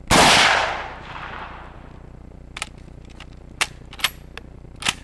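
A single rifle shot from an 1891 Gewehr 88 bolt-action rifle in 8mm Mauser, its report echoing and trailing off over about two seconds. It is followed by a series of sharp metallic clicks as the bolt is worked to eject the case and chamber the next round.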